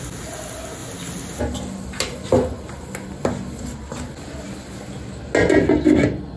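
Wooden spatula knocking and scraping in a stone-coated pan as meat and onions are stirred, then a glass lid clattering down onto the pan about five and a half seconds in.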